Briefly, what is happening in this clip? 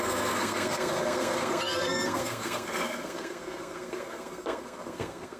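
Small electric corn grinding mill running loud and steady with a low hum, grinding dried corn kernels fed into its hopper.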